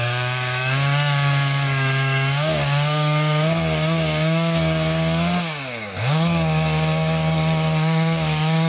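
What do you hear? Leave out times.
Holzfforma G660 two-stroke chainsaw with a 36-inch bar.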